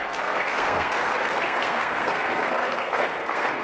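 Studio audience applauding, a steady dense clapping of many hands.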